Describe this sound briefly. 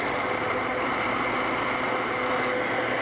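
Countertop blender running with the lid off, blending about a cup of peach, milk and yogurt smoothie.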